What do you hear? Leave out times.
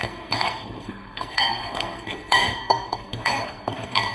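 Metal fork stirring mashed avocado in a clay bowl: soft scraping.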